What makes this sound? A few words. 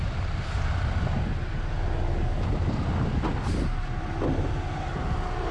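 truck engine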